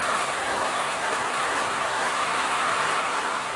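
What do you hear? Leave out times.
Lionel tinplate O gauge toy train running on three-rail track.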